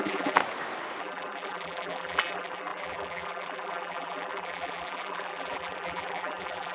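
JR DD51 diesel-hydraulic locomotive idling close by: a steady engine noise, with a couple of faint clicks.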